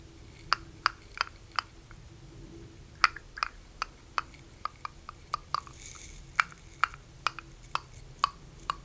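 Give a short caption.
Upper and lower full dentures clicking together.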